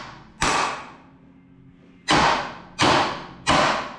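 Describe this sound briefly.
Two hammers struck together on either side of a Chevy Nova's upper ball joint stud, to shock the stud loose without a splitter.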